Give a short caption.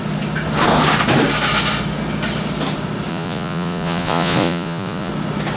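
Kitchen handling sounds.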